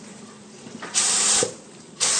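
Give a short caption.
Activator being sprayed over hydrographic film floating in a dip tank: a short burst of spray hiss.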